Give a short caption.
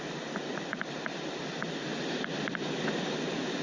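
Steady rushing noise of sea surf breaking against rocks below.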